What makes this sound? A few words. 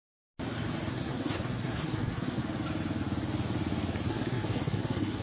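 engine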